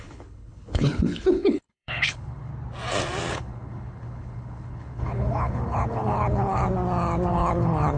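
A kitten's few loud, short cries, then a different cat's short hiss and a long, low growling yowl that slowly falls in pitch as a finger pokes at its face.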